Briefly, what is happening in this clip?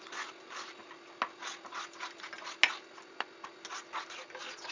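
Hand vegetable peeler scraping the ridged skin off a ridge gourd (torai) in quick, irregular strokes, with a few sharp clicks among them.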